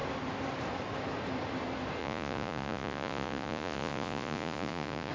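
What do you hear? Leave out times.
Loaded auto-rack freight cars rolling past on steel wheels: a steady, continuous sound of wheels running on the rails.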